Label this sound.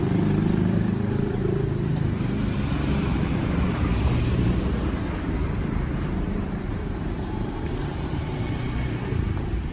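motor scooter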